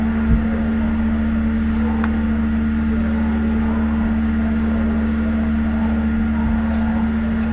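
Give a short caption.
Steady electrical hum and hiss from the recording setup, with one or two faint clicks.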